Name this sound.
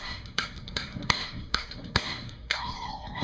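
cap gun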